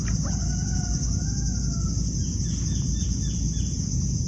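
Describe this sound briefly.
Steady high buzzing of insects.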